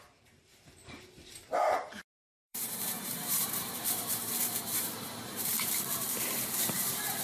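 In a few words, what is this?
dog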